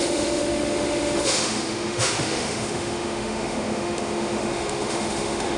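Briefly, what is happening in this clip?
Jeweller's gas torch burning steadily with a hissing rush and a low hum, as its flame heats a small gold ring held in steel tweezers. A few short, louder surges come through it.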